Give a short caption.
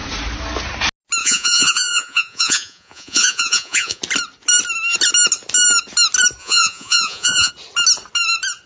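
Squeaky dog toy squeaking over and over as a corgi puppy chews it: runs of short, same-pitched squeaks in quick succession.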